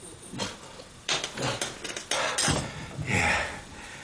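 A metal spoon clinking sharply about four times against a plant pot as a dose of medicine is tipped into the soil, followed by a short breath.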